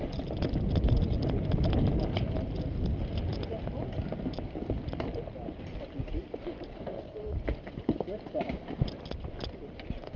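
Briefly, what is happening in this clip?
Ride noise from a mountain bike on a dirt forest singletrack, picked up by a camera carried on the rider: an uneven rumble of tyres and wind with scattered knocks and rattles over bumps.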